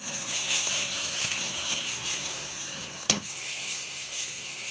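Fried chicken drumsticks sizzling in a hot ketchup and chilli sauce in a frying pan as they are stirred and tossed. There is a single sharp knock of the spatula against the pan about three seconds in.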